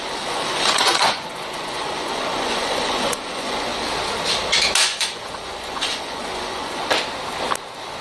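Inside a MAN Lion's City G articulated bus: a steady low cabin noise broken by sharp knocks and clatters. There is a cluster about a second in, the loudest knock just before the middle, and two single knocks near the end.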